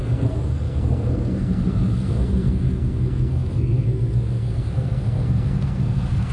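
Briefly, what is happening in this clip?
Ford Mustangs' engines and exhausts rumbling as the cars drive slowly past one after another.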